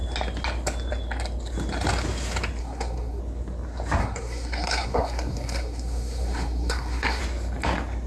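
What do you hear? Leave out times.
A German Shepherd chewing a frosted dog cookie.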